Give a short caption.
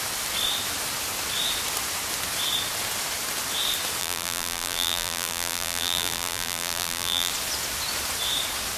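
Gentle rain falling steadily, an even hiss.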